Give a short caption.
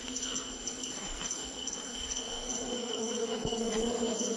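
Night crickets.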